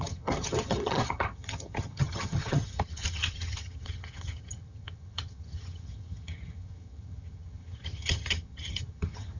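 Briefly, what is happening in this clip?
Gift wrap and packaging being handled: paper and plastic rustling, crinkling and tearing in scattered bursts, with quieter stretches between.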